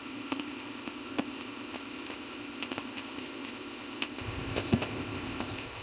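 Light clicks and taps from hands handling a Canon PowerShot SX730 HS compact camera, its tilting screen swung up, about five clicks with the sharpest about two-thirds of the way in. A steady electrical hum runs underneath and stops near the end.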